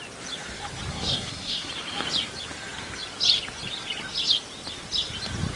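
Small birds chirping in the trees: short, high, slightly falling calls, about two a second.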